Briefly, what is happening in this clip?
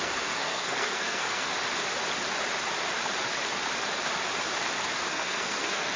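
A river flowing steadily, an even rush of water with no change in level.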